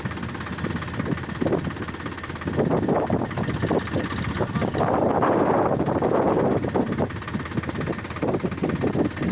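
Sonalika DI 42 tractor's diesel engine running at idle, swelling louder a few times.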